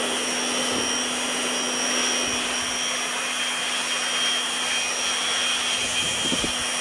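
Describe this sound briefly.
Handheld air blower running steadily, blowing air over a graphics card's circuit board to dry off cleaning petrol. Its rush of air carries a steady motor whine.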